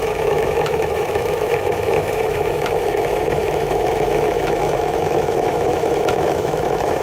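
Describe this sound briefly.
Water and herbs boiling in a glass pot on a hob: a steady bubbling rumble with fine crackles throughout.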